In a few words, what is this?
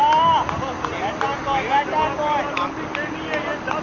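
cricket bat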